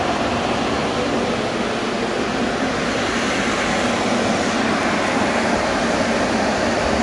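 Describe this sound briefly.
An XPOWER carpet air mover and an axial drum fan blowing with a steady rush of air. After a click.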